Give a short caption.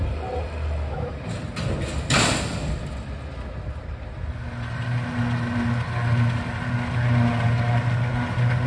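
New Holland 8160 tractor's diesel engine running while its trailer tips a load of silage.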